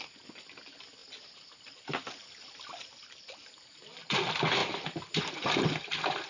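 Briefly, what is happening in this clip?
Muddy pond water splashing and sloshing as a person wades and works a hand landing net with a fish in it, in short irregular bursts.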